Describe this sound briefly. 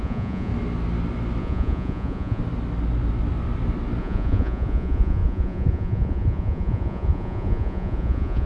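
Outdoor air-conditioner condensing units running: a steady mechanical hum with a few faint tones over it, and an uneven low rumble of wind on the microphone.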